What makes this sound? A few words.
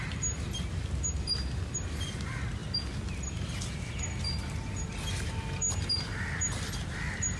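crow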